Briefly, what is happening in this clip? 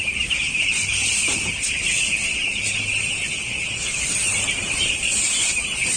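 A flock of eight-day-old broiler chicks peeping all together in a dense, continuous high-pitched chorus.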